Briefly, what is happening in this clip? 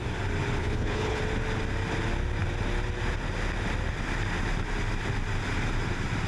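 Twin-turbo Corvette V8 idling.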